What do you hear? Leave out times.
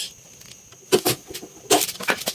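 Hand work with a screwdriver on a wooden speaker cabinet while a woofer is mounted: scattered clicks and taps, with a few stretches of rapid gritty scraping as screws are turned in. A faint steady high whine runs underneath.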